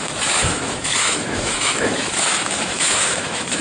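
Footsteps crunching through dry fallen leaves at a steady walking pace, about two steps a second, with a sharp click shortly after the start.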